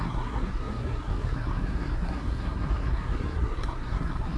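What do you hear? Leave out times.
Mercedes 190D 2.5 Turbo's OM602 five-cylinder turbodiesel running steadily at a road cruise, heard from inside the cabin with road noise, a steady low rumble without change.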